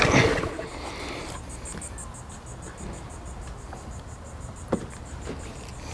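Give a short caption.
A pull on the recoil starter of a Masport push mower's 6.75 engine.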